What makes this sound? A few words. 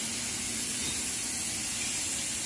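hiss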